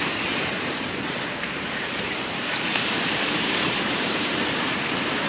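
Ocean surf washing onto a sandy beach, mixed with wind buffeting the microphone: a steady rushing noise with no breaks.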